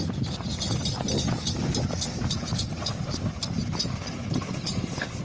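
A bull's hoofbeats at a run on a dirt track, mixed with the rattle of its wooden cart and the scrape of the stone block dragged behind it: a dense, uneven clatter of knocks.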